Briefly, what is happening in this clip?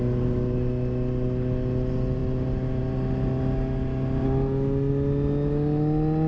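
Kawasaki Z1000's inline-four engine running under way, with steady wind noise.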